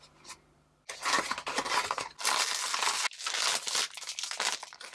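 Silver foil blind-box bag crinkling and tearing as it is pulled from its small cardboard box and opened: a run of dense rustles that starts about a second in.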